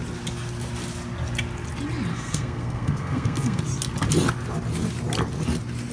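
Raccoons feeding at close range: chewing with small clicks and pats on the wooden deck, and a few short falling calls about two to four seconds in, over a steady low hum.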